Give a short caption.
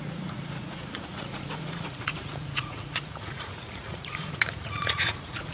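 Close-mic chewing and mouth smacking of raw vegetables.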